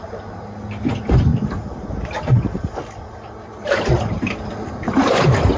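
Small waves lapping and splashing against the hull of a small boat, in irregular slaps with a louder rush of water about four and a half seconds in.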